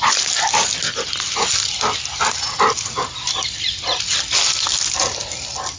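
Footsteps crunching through dry fallen leaves, an uneven run of about two to three crackling steps a second.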